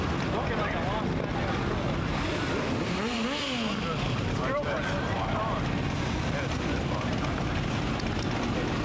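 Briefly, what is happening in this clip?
Sport motorcycle engine revved hard again and again for a burnout.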